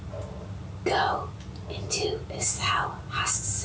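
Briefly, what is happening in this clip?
Close-miked whispered reading aloud: a voice whispering phrase by phrase with crisp hissing s sounds and short pauses, over a faint steady low hum.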